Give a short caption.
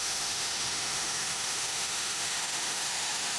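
Gulfstream business jet's turbofan engines idling while it stands on the apron: a steady, loud rushing hiss with a thin high whine on top.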